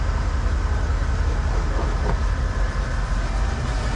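Steady low rumble and rush of a sportfishing boat under way offshore: engine drone mixed with wind and water noise.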